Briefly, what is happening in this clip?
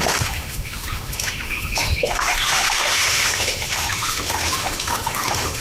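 Creek water trickling and sloshing as something is washed by hand at the water's edge.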